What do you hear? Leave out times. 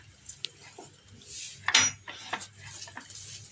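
Metal cutlery, a fork and kitchen knives, clicking and clinking against a serving dish and a wooden chopping board in scattered light knocks.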